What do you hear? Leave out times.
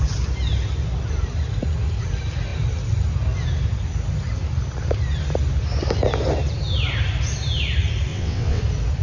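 Repeated short, downward-sweeping bird calls scattered throughout, over a steady low rumble.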